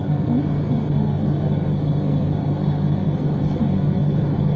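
A steady low mechanical hum runs on without change.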